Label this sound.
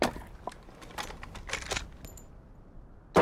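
gunshot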